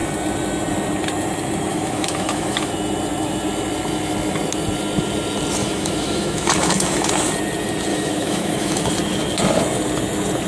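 Small electric motor of a battery-powered wooden toy train car running steadily as the train rolls along the track, with a few light clicks of wheels over the track joints, a cluster of them about two-thirds of the way through.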